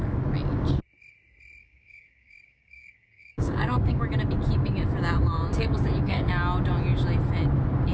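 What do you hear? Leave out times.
Steady road rumble inside a moving car's cabin.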